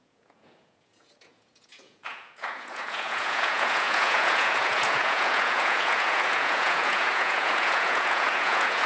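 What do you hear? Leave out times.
An audience breaks into applause: a moment of hush.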